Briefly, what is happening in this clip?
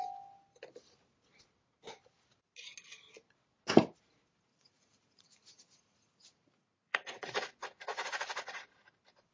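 Metal engine parts being handled and fitted by hand.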